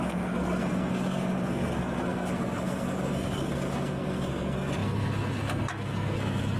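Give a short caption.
Massey Ferguson 520 Super II combine harvester's diesel engine running at a steady speed, its pitch shifting abruptly a few times.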